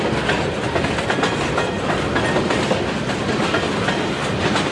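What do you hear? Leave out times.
Mixed freight train of covered hoppers, boxcars and tank cars rolling past: a steady loud rumble of cars on the track, with the wheels clicking over rail joints throughout.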